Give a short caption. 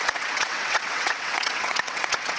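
Large audience applauding steadily: a dense, even clatter of many hands clapping, with single sharp claps standing out.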